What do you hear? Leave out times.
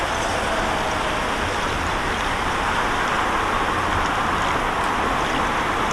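Steady wind noise, a constant rush with a low rumble of wind buffeting the microphone.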